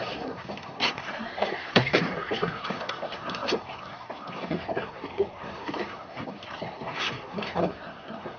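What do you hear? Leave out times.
Water lapping and sloshing against a small boat's hull, with frequent sharp clicks and knocks and a faint steady hum underneath.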